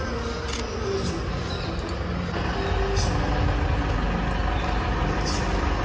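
Low, steady rumble of a motor vehicle's engine running, growing louder about two seconds in.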